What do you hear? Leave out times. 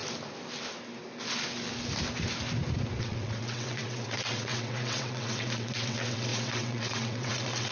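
Plastic bubble-wrap mailer crinkling and crackling as it is handled and cut open with kitchen scissors, in scattered sharp crackles.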